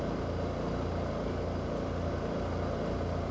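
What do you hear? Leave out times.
Mud Buddy surface-drive mud motor running steadily under load, pushing the boat at speed. A loud, even engine drone with a slow regular beating, over the rushing hiss of the prop's spray.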